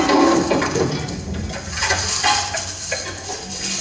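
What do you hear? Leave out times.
Metal pots, pans and lids being handled, clattering and scraping in irregular bursts with some ringing.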